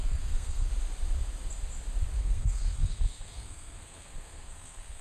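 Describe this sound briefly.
Wind blowing through woodland trees, heard mostly as gusty low rumbling of wind on the microphone, with a steady high-pitched insect chirring underneath.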